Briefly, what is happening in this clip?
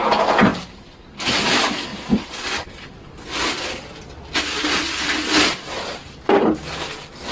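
Plastic wrapping crinkling and rustling in repeated bursts as wrapped items are handled, with several knocks of objects set down on a tabletop.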